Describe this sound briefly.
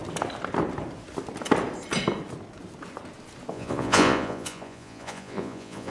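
A dense, irregular flurry of knocks and clatter on a table set with plates and glasses, starting suddenly.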